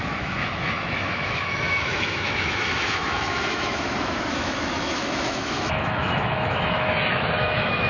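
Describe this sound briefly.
Boeing twin-engine jet airliners, 777s among them, passing low overhead on landing approach one after another. The jet engines run with a whining tone that sweeps down in pitch as each aircraft goes over, and abrupt cuts join one aircraft to the next.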